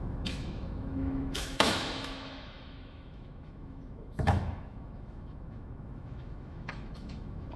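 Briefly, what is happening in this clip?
A staple gun driving staples into thin wood strips to tack them together temporarily.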